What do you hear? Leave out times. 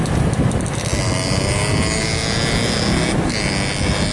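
Motorcycle engine running under way, under a loud rushing noise.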